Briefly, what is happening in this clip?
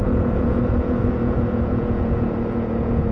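BMW F 900 XR's parallel-twin engine through its stock exhaust, heard from the rider's seat at road speed over a steady wind rumble.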